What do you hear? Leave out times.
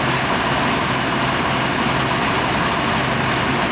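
Heavy diesel truck engine idling steadily, a constant low hum with no change in speed.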